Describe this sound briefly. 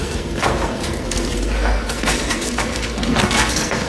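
Rubble and debris being shifted by hand: irregular scrapes, knocks and clatters over a low steady hum.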